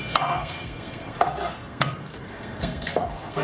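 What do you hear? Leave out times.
Kitchen knife rough-chopping an onion on a cutting board: about seven separate, unevenly spaced strikes.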